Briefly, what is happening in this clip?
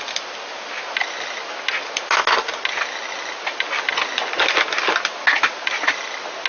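Small 4 mm beads clicking against each other and the needle as thread is passed through them in beadwork: scattered light ticks.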